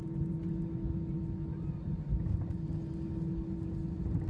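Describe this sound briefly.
Cabin noise of an Airbus A320-214 taxiing, heard from a window seat over the wing: a steady low rumble from its CFM56 jet engines and the rolling wheels, with a steady hum held over it.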